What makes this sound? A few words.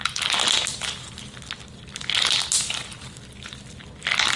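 slime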